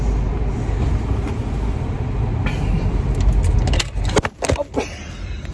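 Car cabin road noise while driving: a steady low rumble. About four seconds in, a few knocks and rattles as the camera or phone filming inside the car is handled and moved.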